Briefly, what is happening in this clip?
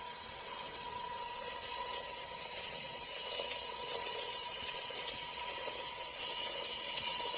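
Small battery-powered DC motor of a homemade LEGO monorail engine running steadily as it drives the wagon along the toothed monorail track, a constant high whine over a rough gear noise.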